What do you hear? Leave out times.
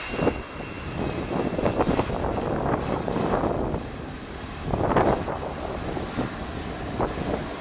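Norwegian Boeing 787 Dreamliner's Rolls-Royce Trent 1000 jet engines at takeoff power as it rolls down the runway and passes.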